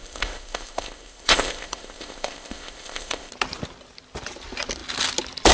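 Footsteps crunching over dry leaves and twigs, as a string of scattered light clicks, with a sharp crackle about a second in. Near the end comes a loud, brief rush of noise, the loudest sound.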